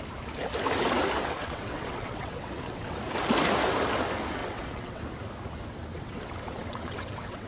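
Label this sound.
waves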